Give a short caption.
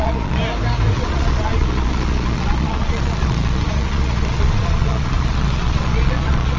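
A vehicle engine idling in a steady low rumble, with indistinct voices of people talking over it.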